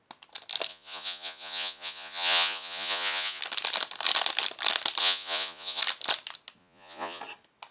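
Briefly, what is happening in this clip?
Foil blind-bag packet crinkling in the hands as it is handled and torn open, in about four long bouts of crinkling with short pauses between.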